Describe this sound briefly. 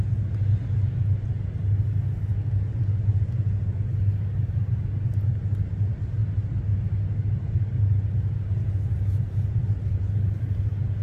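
A steady low rumble of outdoor background noise, with no distinct sounds over it.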